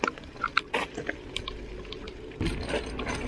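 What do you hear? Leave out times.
Mountain bike rolling over a loose, stony dirt road: tyres crunching on gravel and the bike rattling over the stones with many sharp clicks and knocks. Later it settles into a steadier low rumble.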